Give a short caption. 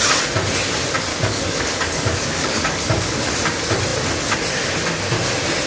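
Automatic vertical form-fill-seal pouch-packing machine for bhujia running.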